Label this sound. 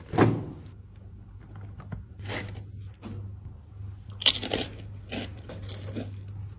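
potato chips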